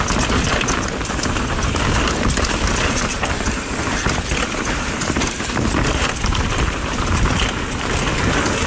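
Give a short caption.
Mountain bike descending a rough dirt trail at speed: wind buffeting the action-camera microphone over the steady clatter and crunch of tyres, suspension and chain on roots, rocks and leaves.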